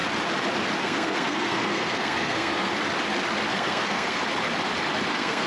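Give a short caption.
Mountain stream rushing steadily over rocks into a pool, a continuous even sound of running water.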